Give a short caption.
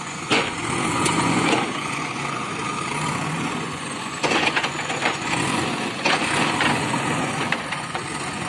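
JCB 3DX backhoe loader's diesel engine running steadily as the loader works.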